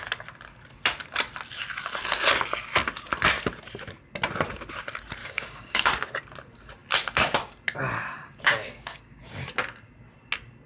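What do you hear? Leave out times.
Hard plastic packaging of a fishing hook-remover tool being worked open by hand: a run of irregular clicks and snaps.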